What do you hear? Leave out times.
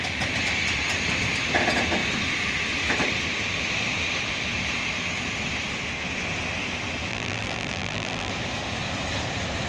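Freight train of open wagons rolling past.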